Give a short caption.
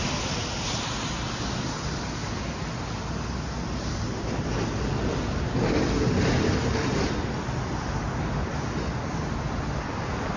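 Street traffic: a steady wash of passing cars and other road vehicles.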